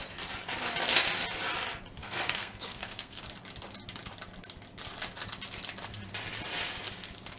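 Loose plastic Lego pieces clattering and clicking against each other and the table as hands sort through them and press them together.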